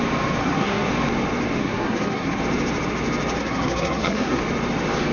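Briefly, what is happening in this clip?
Steady mechanical background hum, with a few faint light clicks.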